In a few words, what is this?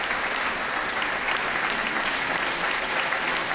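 applause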